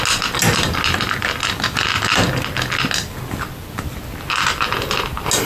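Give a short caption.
Toy poodle eating from a plastic bowl: quick crisp crunching clicks that come in runs.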